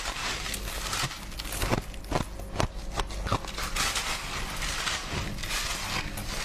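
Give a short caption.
Packed shaved ice being bitten and chewed: many crisp crunches and crackles in quick succession, thickening into a continuous grinding crunch in places.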